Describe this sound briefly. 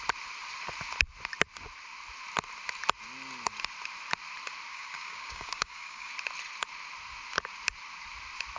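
Steady rain falling, a continuous hiss, with many sharp, irregular ticks of drops striking close by, including on the phone itself.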